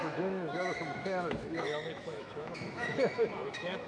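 Indistinct chatter of several voices echoing in a large sports hall. A few short, sharp knocks come through it, the loudest a little after three seconds in.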